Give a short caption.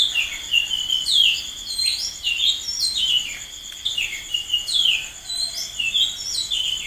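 Birds calling in rapid, high chirping notes that come in busy bursts, with two short lulls. A steady high-pitched drone runs underneath.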